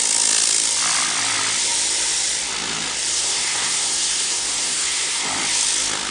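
Tornador Z-010 S compressed-air cleaning gun hissing as its spinning tube blows air and diluted cleaner into a fabric chair seat. The hiss rises and falls as the nozzle is worked over the upholstery.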